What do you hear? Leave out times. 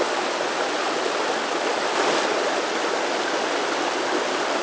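Shallow rocky stream running over rounded stones in small riffles: a steady, even rush of water.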